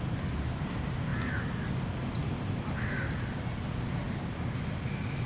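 Two short, harsh bird calls about a second and a half apart, over a steady low background rumble.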